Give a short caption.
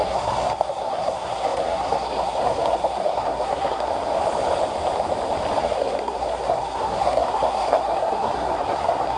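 Ride-on scale live-steam Pacific (4-6-2) locomotive running with its passenger train: a steady rumble of wheels on the track and the engine working.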